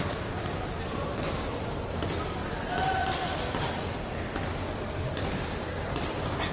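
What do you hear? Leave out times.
Sports hall ambience: faint background voices with scattered sharp knocks and slaps at irregular times, echoing in a large hall.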